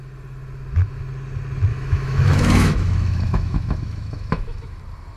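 A vehicle engine running at low speed close by, with a louder rush of passing-vehicle noise that builds and peaks about halfway through, and a few sharp clicks.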